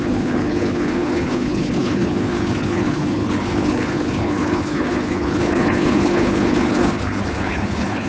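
Reef aquarium pumps humming steadily over the rush of circulating water. About six and a half seconds in, the hum changes tone and drops a little.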